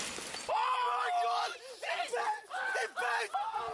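A brief burst of hiss-like noise, then a run of loud, high-pitched yells and screams from excited voices, each shout rising and falling in pitch.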